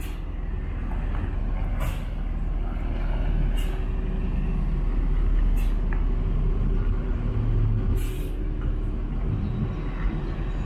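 Mercedes-Benz coach's diesel engine rumbling steadily as the bus pulls slowly away, with about five short hisses of compressed air from its air system spaced roughly two seconds apart.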